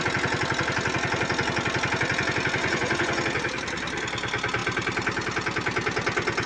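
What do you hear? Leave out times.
Mahindra Yuvraj mini tractor's single-cylinder diesel engine running steadily at low speed, with a fast, even firing beat.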